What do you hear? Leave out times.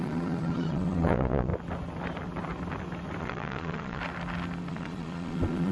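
Outboard motor of a small boat running at steady speed, a constant hum with wind buffeting the microphone.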